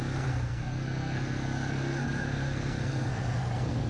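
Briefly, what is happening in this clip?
ATV engine heard on board, running steadily at riding speed, easing off briefly a few times with the throttle before picking back up.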